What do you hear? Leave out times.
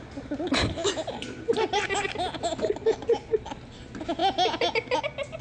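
Baby laughing in two long bouts of quick, rhythmic giggles.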